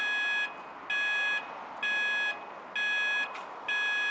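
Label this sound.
level crossing alarm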